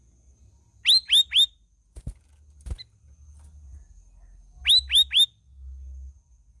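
Cucak rawis singing: two phrases of three quick upswept whistles each, about four seconds apart, with two short clicks between them.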